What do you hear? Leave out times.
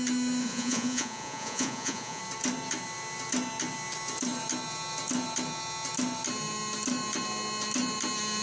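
Automatic Electric mechanical howler: its B relay, a buzzer, sounds a steady buzzing tone.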